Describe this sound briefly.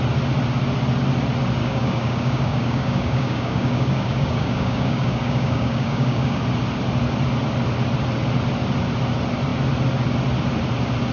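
Steady low machine-like hum with a faint higher tone held throughout, not changing in level.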